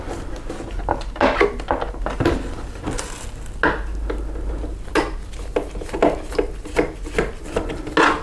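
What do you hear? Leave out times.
Screwdriver backing out the screws of an electric unicycle's side cover, with hands handling the shell.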